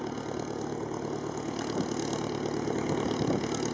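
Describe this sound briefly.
A Tiger Moth biplane's four-cylinder Gipsy Major piston engine and propeller running steadily as the aircraft taxis on grass.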